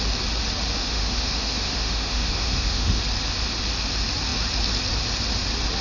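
Triton Fountain's jets splashing steadily into its basin: an even rush of falling water over a low rumble.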